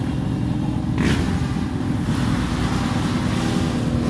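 Motorcycle engines running steadily at low speed in a slow-moving group ride, the rider's own cruiser the closest, a continuous low rumble. A short hiss about a second in.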